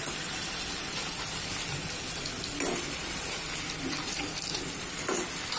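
Tomato-onion masala sizzling in oil in a kadai as raw crab pieces are tipped in from a bowl. A steady frying hiss, with two sharp knocks about two and a half seconds in and five seconds in.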